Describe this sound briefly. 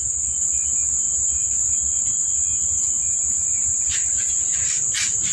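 A steady, high-pitched insect chorus buzzing without a break, over a low rumble. Scattered faint clicks run through it.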